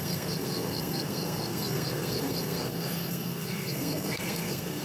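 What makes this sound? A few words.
insect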